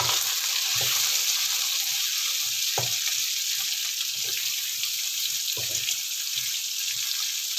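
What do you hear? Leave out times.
Sliced bitter gourd sizzling in hot oil in a nonstick wok, stir-fried with a wooden spatula.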